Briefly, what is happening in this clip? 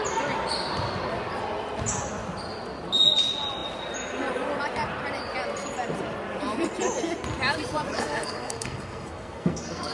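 Basketball being dribbled on a hardwood gym floor, the bounces echoing in the large hall, over indistinct chatter of players and spectators.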